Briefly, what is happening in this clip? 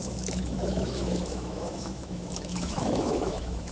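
Canoe paddle strokes in floodwater.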